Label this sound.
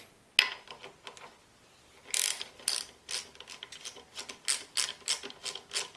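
ratchet wrench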